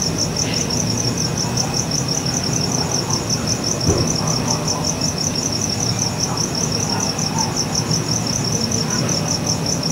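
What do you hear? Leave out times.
Cricket chirping in a continuous, evenly pulsed high trill.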